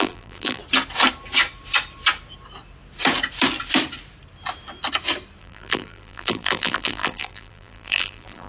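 Door lockset worked by hand: an irregular run of sharp clicks, rattles and short scrapes at the handle and deadbolt as someone tries to get the locked front door open.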